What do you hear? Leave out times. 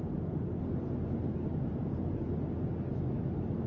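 Steady cabin noise of a Boeing 737-700 in flight: the CFM56 engines and the rush of air over the fuselage make an even, low rumble that does not change.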